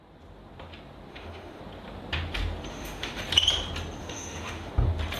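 Keys jangling and a front door lock being worked from outside: a run of irregular sharp clicks and metallic rattles, over a faint hiss that fades in at the start.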